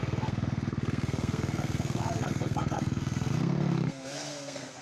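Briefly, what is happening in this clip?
Dirt bike engine revving hard.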